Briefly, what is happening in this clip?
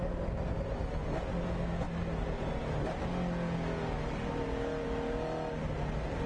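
Volkswagen Fun Cup race car's engine heard from inside the cabin under hard driving, the pitch climbing through the revs and dropping sharply at each gear change.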